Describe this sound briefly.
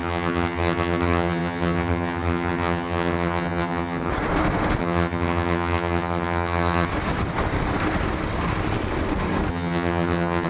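A Great Coasters International wooden roller coaster train running at speed over its wooden track, heard from on board. It makes a loud, steady rumble and rattle that does not let up.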